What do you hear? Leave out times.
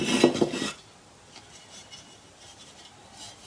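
Stiff-bristled chip brush scrubbing acrylic paint onto a ceramic figure.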